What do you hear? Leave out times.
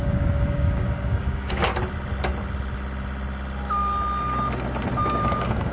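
Bobcat 435 compact excavator's Kubota V2003 four-cylinder turbo diesel running under load as the boom, stick and bucket work.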